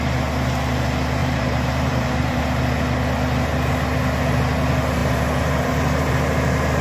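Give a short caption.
Shantui SD16 crawler bulldozer's diesel engine running steadily as the dozer works a soil stockpile.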